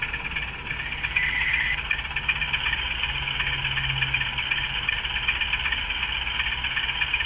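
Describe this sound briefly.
Model diesel locomotive running along layout track, its small electric motor whirring steadily.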